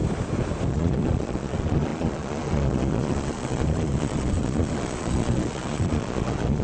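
Storm wind buffeting the microphone in a continuous, gusty low rush, over a rough sea with waves washing against a rock jetty.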